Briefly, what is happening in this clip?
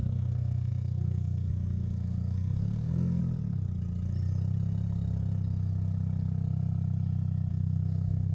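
Car engines running steadily, with the pitch sweeping up and down several times as the Mazda RX-8 with its catalytic converter cut off is driven around and up onto a trailer.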